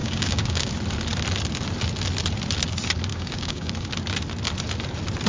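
Raindrops ticking irregularly on the windshield and roof of a moving car, over the car's steady low road rumble.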